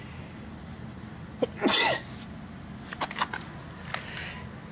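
A single short, sharp burst about two seconds in, like a sneeze, over a steady low hum. A few faint clicks follow.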